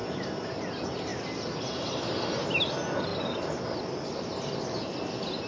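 Outdoor garden ambience: small birds chirping in short, scattered calls over a steady background hiss, with one call a little louder about two and a half seconds in.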